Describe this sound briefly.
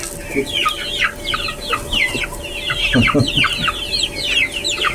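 A flock of young chickens peeping and clucking as they crowd round for corn.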